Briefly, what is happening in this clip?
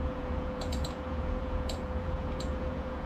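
Computer mouse clicking irregularly, a dozen or so sharp clicks with some in quick pairs, over a faint steady hum.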